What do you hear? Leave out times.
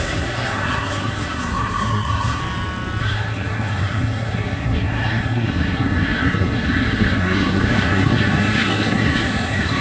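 NGH 9cc single-cylinder two-stroke gasoline engine and 11x7 propeller of a radio-controlled model airplane buzzing steadily in flight overhead.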